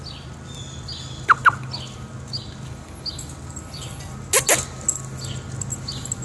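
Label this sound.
dog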